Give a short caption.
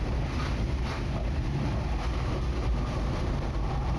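Kashima Rinkai Railway diesel railcar under way, heard from inside: a steady, loud rumble of the engine and the wheels on the rails.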